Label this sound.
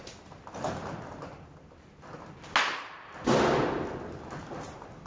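baseball bat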